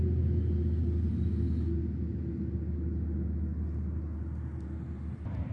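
Steady low rumble with a faint hum above it, easing off a little near the end.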